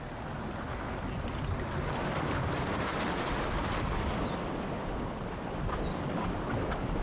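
Surf washing and foaming among jetty boulders, swelling about two and a half seconds in, with wind buffeting the microphone as a low rumble.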